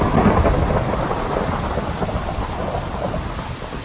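Rain falling with a long roll of thunder, loudest at the start and slowly fading.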